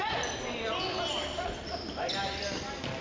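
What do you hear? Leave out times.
A basketball bouncing now and then on a hardwood gym floor, over the indistinct voices of players calling out on the court.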